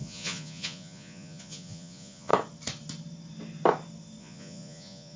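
Small clicks and taps from handling a nail polish bottle and brush, two of them sharper, near the middle, over a steady low hum.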